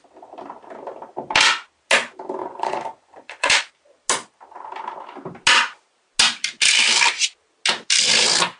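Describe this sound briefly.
Small magnetic balls clicking sharply and irregularly as short strips of them snap onto a block of balls.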